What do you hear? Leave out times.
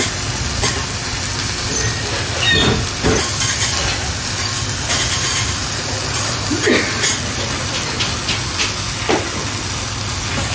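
Food sizzling on a hot steel teppan griddle, with frequent clicks, scrapes and knocks of metal spatulas against the plate.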